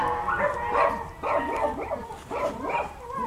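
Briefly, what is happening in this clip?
Dogs barking and yipping.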